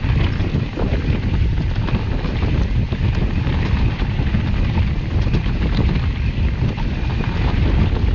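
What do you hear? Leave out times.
Wind buffeting the microphone of a handlebar-mounted camera on a mountain bike riding down a dirt trail, over a steady rumble of tyres and frame with frequent small knocks and rattles.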